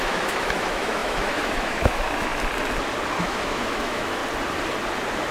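Steady rush of flowing water, with a faint single click about one and a half seconds in.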